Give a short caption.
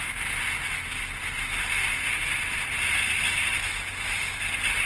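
BMW R1200GS motorcycle's flat-twin boxer engine running on the road, with wind rushing over the microphone.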